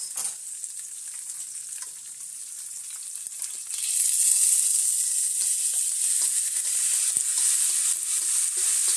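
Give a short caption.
Cooking oil heating in a stainless steel pot, with a faint high sizzle and scattered small pops.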